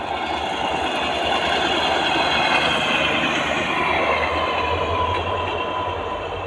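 Motorised track-testing trolley running along the rails with a steady engine hum as it passes, loudest about three seconds in and then fading as it moves away.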